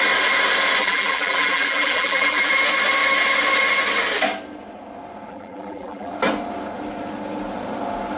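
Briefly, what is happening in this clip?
Record Power BS300E 12-inch bandsaw with a 1 horsepower motor and a 3/8-inch 6 TPI blade resawing a thin veneer off a 5-inch block of silver birch.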